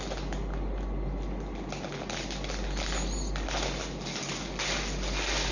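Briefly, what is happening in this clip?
Handling noise from unpacking a charging cable: light clicks and rustles.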